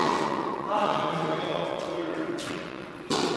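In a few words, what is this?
tennis racket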